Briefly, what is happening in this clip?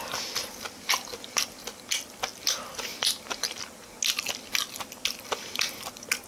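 Close-miked eating sounds: a mouthful of namul bibimbap being chewed, with many sharp, irregular clicks, and a wooden spoon mixing rice and vegetables in a wooden bowl.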